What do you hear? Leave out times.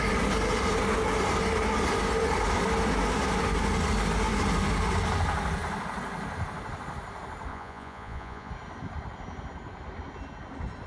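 Two coupled Great Northern Class 387 electric multiple units running through the station without stopping.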